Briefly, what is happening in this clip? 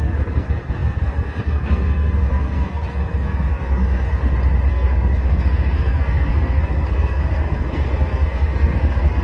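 Sugarcane harvester and the truck and tractor hauling its cane trailers running at work in the field, heard in several short cuts with a steady engine hum.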